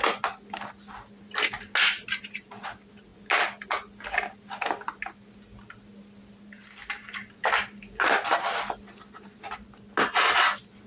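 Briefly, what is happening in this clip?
Large hollow plastic building blocks being handled, snapped together and set down on a table: irregular clicks, knocks and short scraping rattles, sometimes singly and sometimes in quick clusters.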